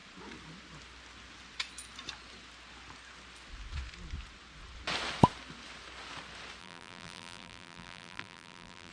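Steady patter of light rain with a few small clicks; about four and a half seconds in, a large tarp is shaken out with a brief loud rustle and a sharp clack.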